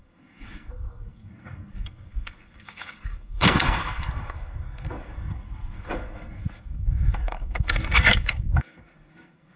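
A single close shotgun shot about three and a half seconds in, sharp and echoing away. Fainter, sharper cracks and clicks come near the end over a low rumble of wind and handling noise.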